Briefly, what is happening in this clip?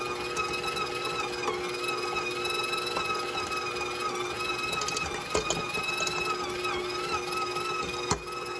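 Stand mixer running fast with a dough hook, a steady loud whine, while a small batch of potsticker dough has not yet caught on the hook.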